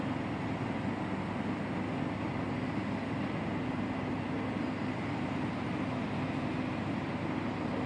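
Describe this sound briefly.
Mobile crane's diesel engine running steadily under load with a constant low drone while it holds and swings a suspended load.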